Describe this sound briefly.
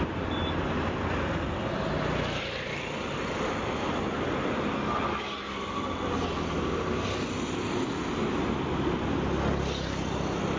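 Busy road traffic: a steady din of cars, buses and other motor vehicles.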